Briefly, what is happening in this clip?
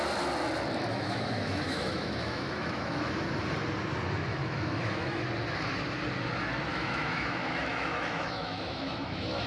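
Dirt late model race cars running at speed on a dirt oval, their V8 engines rising and falling in pitch.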